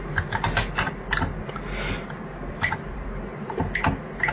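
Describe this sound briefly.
Typing on an Oric home computer's keyboard.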